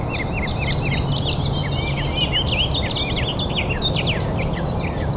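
A chorus of many small birds chirping, quick overlapping calls, over a steady low rumble of outdoor ambience.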